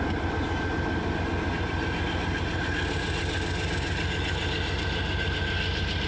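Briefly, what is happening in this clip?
Manifest freight train of tank cars rolling past close by: a steady rumble of steel wheels on the rails over a low drone.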